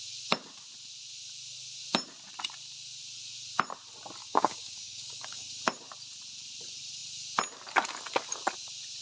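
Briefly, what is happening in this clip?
Sledgehammer striking a large stone boulder to split it by hand.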